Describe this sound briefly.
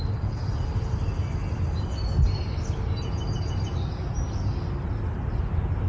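Outdoor ambience.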